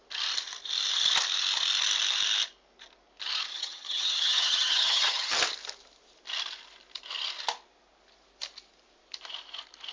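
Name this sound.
RC car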